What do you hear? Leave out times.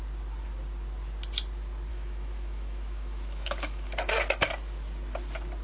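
One short high beep from an ANRI-01-02 Sosna dosimeter.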